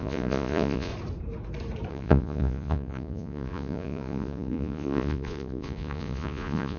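Canvas backpack being handled: fabric rustling and small clicks as things are moved about inside it, with a single sharp knock about one and a half seconds in and the bag's zip being worked near the end.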